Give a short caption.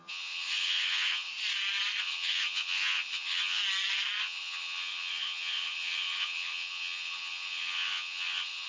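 A gouge cutting a spinning lid on a Powermatic 3520B wood lathe, heard sped up, so it comes across as a high, warbling screech that swells and fades with each pass.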